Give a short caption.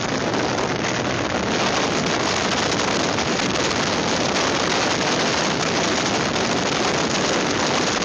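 North American T-28C Trojan's nine-cylinder Wright R-1820 Cyclone radial engine running with its propeller turning while the plane taxis, mixed with heavy wind rushing over the microphone. The noise grows steadily louder through the stretch.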